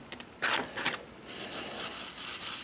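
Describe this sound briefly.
Toothbrush scrubbing a small brass locomotive-model truck with cream cleanser to remove tarnish.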